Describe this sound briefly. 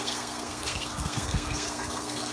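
Water trickling steadily into a small planted fish pond.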